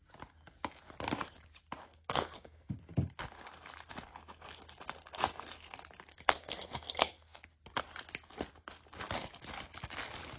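Toy packaging being handled and opened by hand: irregular crinkling and tearing with sharp crackles and clicks.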